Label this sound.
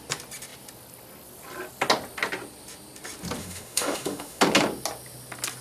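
ratchet strap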